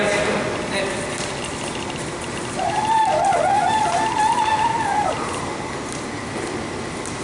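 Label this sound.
sword strike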